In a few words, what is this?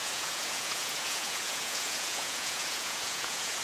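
water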